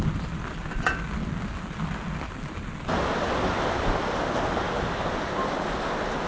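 Low thunder rumble dying away while an enamel pot lid clinks twice against its pot; about halfway through, a steady hiss of rain takes over.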